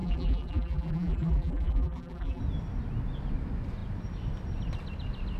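Small birds twittering overhead: a quick run of rapid high chirps about half a second in, a few single chirps in the middle, and another rapid run near the end. Beneath them runs a low, steady rumble of wind on the microphone.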